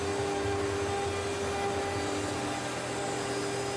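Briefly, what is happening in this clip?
Stone CNC router spindle running while its cutter engraves a black stone tombstone slab: a steady whining tone over an even hiss.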